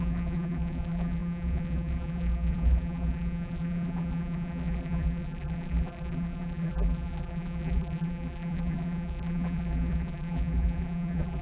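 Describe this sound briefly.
KiHa 40 series diesel railcar running at speed, heard from inside the car.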